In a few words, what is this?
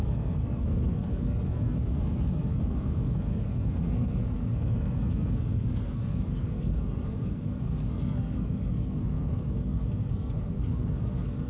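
train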